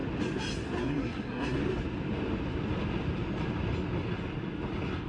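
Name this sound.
freight train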